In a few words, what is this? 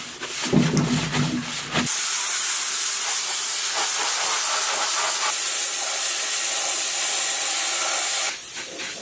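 scraping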